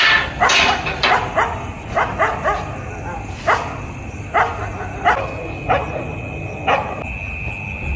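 A dog barking repeatedly, about a dozen short barks. They are loudest and come quickest in the first three seconds, then fall to about one a second.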